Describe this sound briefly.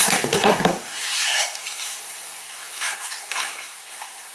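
Chef's knife cutting through a stack of napa cabbage, perilla leaves and raw beef on a wooden cutting board.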